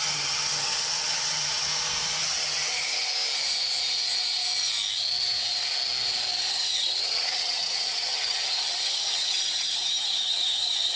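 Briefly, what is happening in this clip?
Electric angle grinder with a hoof-trimming disc running at speed on a cow's hoof.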